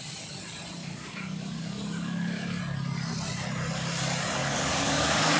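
A motor vehicle approaching on a wet road: a low engine hum from about half a second in, with tyre hiss growing steadily louder toward the end.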